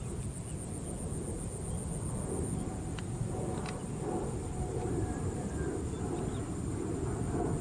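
Sukhoi Su-30 fighter jet's engines on landing approach: a steady low rumble, with a faint whine. Insects chirr steadily and high-pitched throughout.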